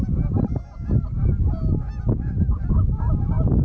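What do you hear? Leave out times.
Flock of Canada geese honking, many short overlapping calls one after another, over a low wind rumble on the microphone.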